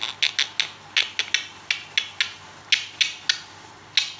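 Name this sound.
parrot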